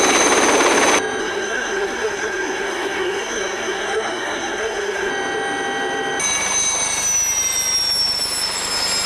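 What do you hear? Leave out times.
Aérospatiale Lama helicopter's turbine whine with rotor noise.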